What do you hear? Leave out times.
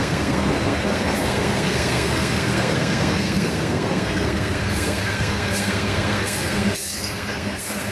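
Loaded coal cars of a freight train rolling past: a steady rumble with the clatter of wheels over the rail joints and a steady wheel squeal.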